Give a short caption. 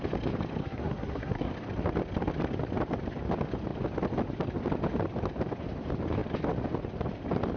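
Class 26 diesel-hauled passenger train running along the line, heard from an open coach window: steady wheel-and-rail noise mixed with wind buffeting the microphone.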